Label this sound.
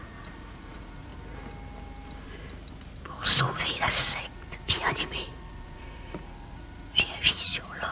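whispering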